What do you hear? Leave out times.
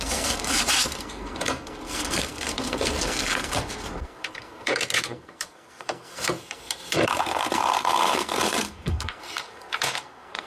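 Protective plastic film being peeled off a new Samsung refrigerator's plastic door bins and shelves: crackling, ripping film in spells, with many sharp clicks of the plastic parts.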